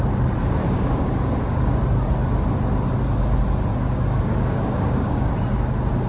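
Steady low rumble of a stopped car's engine idling, with other traffic going by.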